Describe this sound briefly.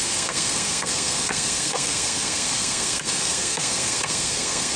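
Machete chopping into a thick bamboo stem to cut out a bamboo water vessel.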